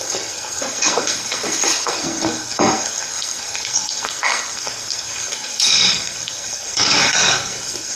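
Breaded cheese sticks frying in hot oil in a stainless steel pot with a steady sizzle. Sharp clinks and clatters of kitchen utensils and dishes break in several times, loudest about six and seven seconds in.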